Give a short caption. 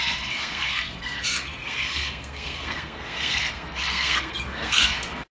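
A flock of galahs (pink-and-grey cockatoos) giving repeated harsh, screeching calls.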